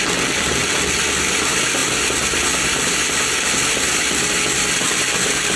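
Small electric motor of a homemade model-tractor grape-juice machine running steadily.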